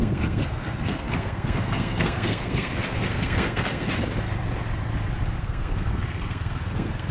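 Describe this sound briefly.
A moving road vehicle: a steady engine hum with road and wind noise rushing past the microphone.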